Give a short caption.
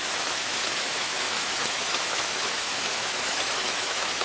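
Steady rain falling: a continuous hiss with scattered sharper ticks of single drops.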